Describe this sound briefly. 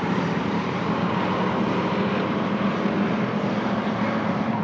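Engines of a pack of short-track stock cars running hard together around an oval, a loud, steady mix of several engines.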